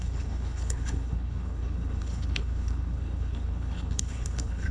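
Small plastic clicks and rattles of an engine-bay wiring connector being handled and pushed onto its plug, with a sharper click about four seconds in, over a steady low hum.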